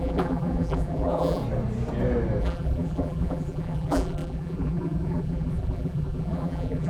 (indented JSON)
{
  "title": "neoscenes: Thai restaurant for lunch",
  "date": "2011-08-08 12:55:00",
  "latitude": "34.54",
  "longitude": "-112.47",
  "altitude": "1625",
  "timezone": "America/Phoenix"
}